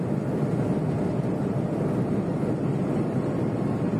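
Steady engine and road noise of a moving truck, heard from inside its cab while it cruises along the highway.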